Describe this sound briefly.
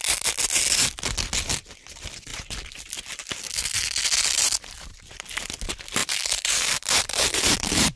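Hook-and-loop (Velcro) fastener strips peeled apart by hand again and again, each pull a crisp, crackling rip.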